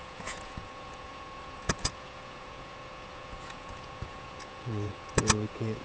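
Several sharp clicks, two of them in quick pairs about two seconds and five and a half seconds in, with a brief low hum of a man's voice near the end over faint steady high-pitched electrical tones.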